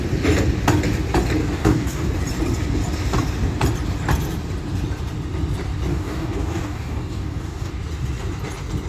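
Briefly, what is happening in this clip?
Diesel-electric freight locomotive rumbling as it rolls past close by.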